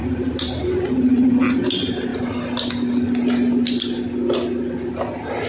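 Pliers clicking and snipping while stripping the insulation off an electrical wire, a scatter of sharp clicks over a steady low hum.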